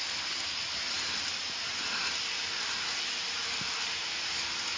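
KATO N-scale model of the 381 series 'Yuttari Yakumo' express running by on its track: a faint, steady hiss of wheels and motor, with a few light clicks.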